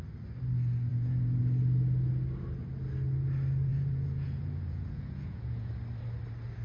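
A motor running with a steady low hum that gets louder about half a second in and eases off a little near the end.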